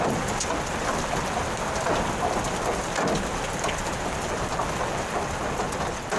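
Scattered light clicks and taps of steel reinforcing bar being handled and tied at its crossings, with three sharper clicks near the start, midway and near the end, over a steady hiss.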